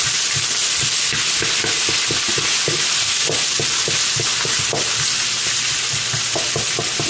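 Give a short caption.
Chopped onions, ginger and bell peppers sizzling in hot oil in a metal wok, with a steady hiss, while a wooden spatula stirs them, scraping and knocking irregularly against the pan.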